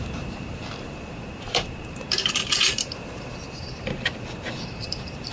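Metal binder clips clicking and clinking as they are handled and clipped on: one sharp click about one and a half seconds in, a short clatter of clicks about a second later, then a few faint ticks.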